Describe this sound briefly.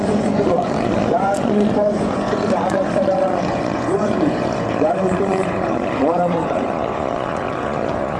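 Several 6–7 horsepower ketinting longtail racing boat engines running flat out together, their overlapping whines rising and falling in pitch as the boats race and pass.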